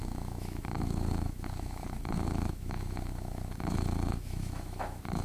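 A domestic cat purring close up: a low rumble that swells and eases about every second and a half with its breathing in and out.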